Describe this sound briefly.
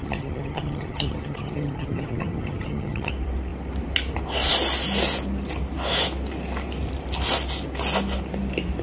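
Eating sounds: chewing, with several louder crisp crunches from biting raw cucumber slices, and a metal fork clinking and scraping on a ceramic plate.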